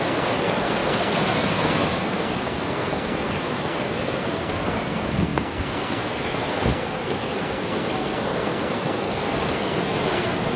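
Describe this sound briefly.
Sea surf breaking and washing over shore rocks in a continuous rushing wash that swells and eases slightly. A few brief clicks.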